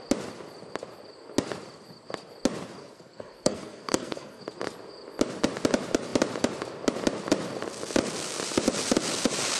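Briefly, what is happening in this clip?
Pyro Crazy consumer firework cake firing.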